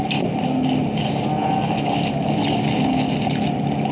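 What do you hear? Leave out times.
Cats eating from a plastic tray: faint chewing and smacking with scattered small clicks.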